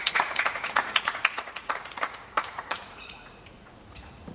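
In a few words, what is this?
applause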